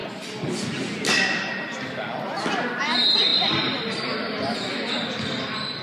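Indistinct voices in a large, echoing indoor hall, with a single sharp thud about a second in that rings on briefly.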